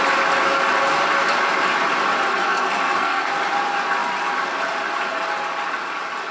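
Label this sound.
applause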